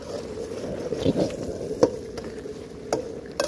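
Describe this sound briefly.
Steel Chinese ladle stirring and scraping chicken in sizzling, bubbling sauce in a carbon steel wok, with frequent sharp clinks of the ladle against the wok. Underneath is the steady noise of a high-power outdoor gas wok burner.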